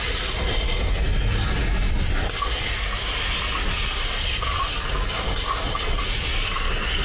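Shop vacuum running steadily, its long nozzle sucking up metal drill shavings from the floor.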